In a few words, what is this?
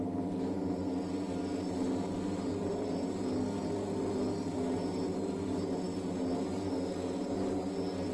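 quadcopter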